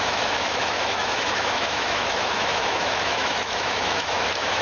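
Steady rain falling: a dense, even hiss with a few sharper drop ticks.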